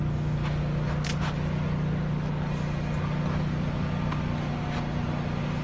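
A steady low hum of a running motor, with a brief click about a second in.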